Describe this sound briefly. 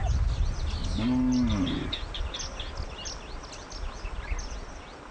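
Wild birds singing and calling in open country.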